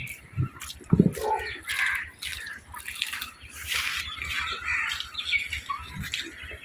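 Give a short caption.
Crows cawing again and again, with smaller birds chirping among them.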